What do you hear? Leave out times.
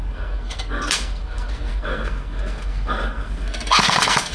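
Airsoft guns firing short rapid full-auto bursts of BBs, five loud bursts in all.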